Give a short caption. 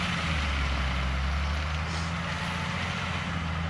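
Tractor diesel engine running under load, driving a tractor-mounted mulcher through dry brush. The engine's low drone shifts pitch up and down several times over the steady rush of the mulcher.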